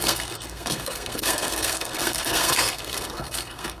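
Plastic deco mesh crinkling and rustling as it is pulled and handled by hand, with a string of sharp clicks, the loudest right at the start.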